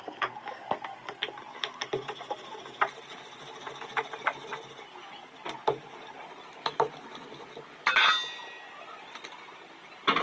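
Wooden rolling pin rolling roti dough on a stone rolling board, with scattered light knocks and clicks as the pin and dough are handled. Nearly eight seconds in, one loud metallic clank rings on briefly, like a kitchen utensil knocked.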